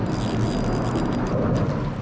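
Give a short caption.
Heavy low rumble of road traffic crossing the bridge overhead.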